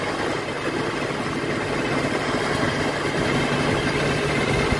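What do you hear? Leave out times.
Tractor's diesel engine running steadily under load while it pulls a row-crop cultivator through the soil, heard from inside the cab. The hum holds a constant pitch.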